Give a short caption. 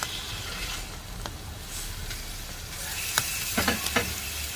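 Wood fire crackling in the firebox of a wood-burning cook stove: sharp irregular pops and snaps of burning split wood over a low steady rumble.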